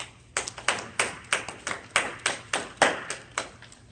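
Brief applause from a few people: a dozen or so separate, sharp claps at about three or four a second, stopping shortly before the end.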